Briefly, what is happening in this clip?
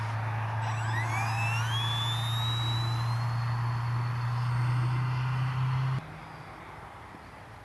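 Electric motor and folding propeller of an F5J RC glider running at full power in the climb.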